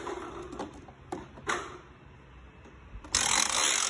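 Plastic toy pieces clicking and knocking, then about three seconds in a loud, rattling scrape of plastic that lasts about a second.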